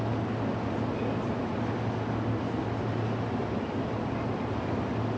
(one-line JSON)
{"title": "Engelbert-Weiß-Weg, Salzburg, Österreich - train arrive", "date": "2021-09-14 13:55:00", "latitude": "47.81", "longitude": "13.05", "altitude": "425", "timezone": "Europe/Vienna"}